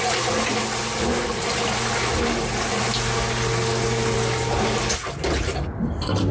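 A sump pump runs in a water-filled sump pit: a steady motor hum with water churning as it pumps the pit out through newly plumbed discharge pipe on a test run. The sound cuts off about four and a half seconds in.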